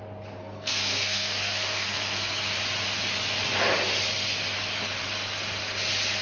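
Compressed-air paint spray gun with a gravity-feed cup spraying: a steady, loud hiss that starts abruptly about half a second in, with a brief swell about three and a half seconds in. A steady low hum runs underneath.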